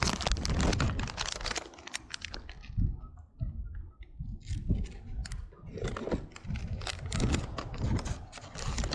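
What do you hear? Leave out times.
Close-up handling noise of fishing tackle: a long run of irregular clicks, taps and crackles, with a low rumble underneath.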